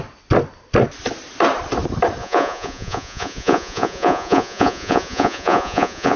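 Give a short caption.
A meat cleaver chopping lamb shoulder meat and fat into mince on a wooden cutting board.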